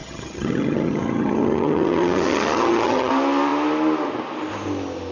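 Ford Mustang EcoBoost's 2.3-litre turbocharged four-cylinder, on a RES full exhaust system, pulling away under throttle. The engine note jumps up about half a second in and climbs steadily for about three seconds, then eases off and fades as the car moves off.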